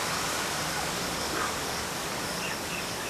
林口磚窯廠 - 周邊聲音
臺灣